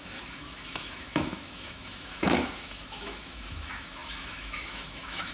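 Hands kneading and punching bread dough in a bowl: quiet handling with two sharp thumps, about one and a half and two and a half seconds in.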